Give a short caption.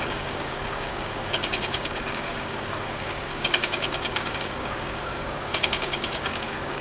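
Brass clock movement's rebuilt striking train running in its first test.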